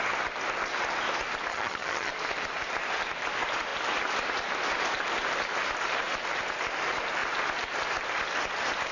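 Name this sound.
audience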